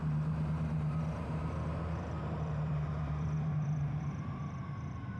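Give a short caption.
Caterpillar 777 mining dump truck's diesel engine running loud and steady as the truck drives past close by.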